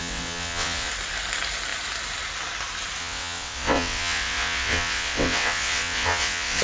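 A frying pan of sautéed white cabbage sizzles steadily as drained Fleckerl noodles are tipped in. About three and a half seconds in there is a sharp knock, then a wooden spatula stirs the noodles in with light scrapes and knocks against the pan.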